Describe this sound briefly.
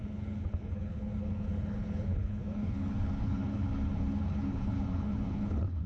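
Xiaomi Roborock S50 robot vacuum cleaner running, heard from a camera riding on top of it: a steady motor hum with a few faint steady tones above it as it drives along.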